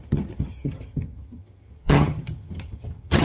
Quickly going through wooden kitchen cabinets